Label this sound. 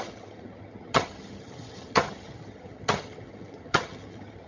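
tool strikes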